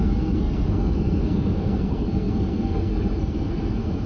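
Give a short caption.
Boeing 757-300 jet engines running, heard inside the cabin as a steady low rumble with faint steady engine tones above it, as the airliner taxis on the ground.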